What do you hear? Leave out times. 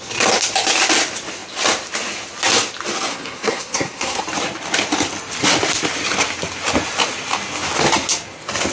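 A cardboard shipping box handled and unpacked by hand: irregular rustles, scrapes and knocks of cardboard flaps and packaging.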